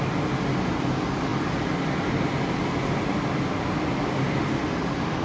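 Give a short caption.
Steady low rumble with a hiss over it: the background noise of a metro station platform, with no change in level.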